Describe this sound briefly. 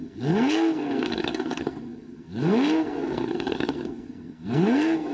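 Porsche 911 (991) 3.8-litre flat-six engines with aftermarket performance exhausts, stationary.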